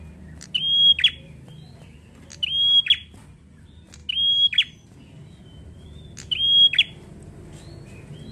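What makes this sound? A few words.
songbird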